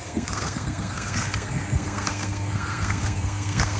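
Steady low electrical hum from the energised equipment of a 110 kV substation, a deep drone with fainter higher overtones.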